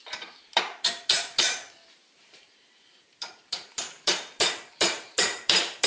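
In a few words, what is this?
hammer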